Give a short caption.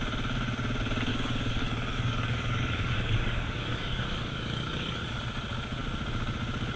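KTM 690 enduro motorcycle's single-cylinder engine running steadily while riding a dirt trail, rising and easing a little with the throttle.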